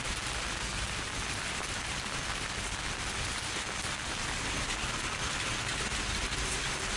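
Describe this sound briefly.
Steady rain falling, with scattered sharp drip ticks.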